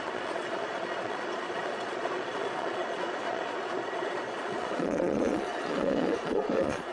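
Hotpoint Ultima WT960 washing machine running a 95 °C boil wash: a steady motor hum with a few fixed tones, then a little over four and a half seconds in, louder irregular surges of sloshing as the drum turns the hot wash water.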